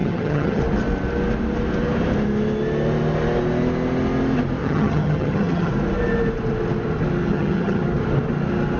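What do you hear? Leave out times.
Race car engine heard from inside the car at full race pace. It revs up through the gears, its pitch climbing and dropping back at each shift.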